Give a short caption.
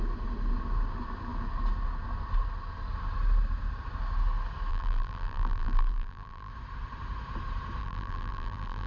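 Adventure motorcycle riding along a gravel road, its engine running steadily under way with a heavy low rumble of wind and road noise.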